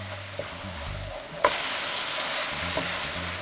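Spicy boneless chicken feet and noodles sizzling in a pan as they are stir-fried with a wooden spatula, the few spoonfuls of added noodle water cooking off. There is a sharp click a little under one and a half seconds in, and the sizzle is louder from there.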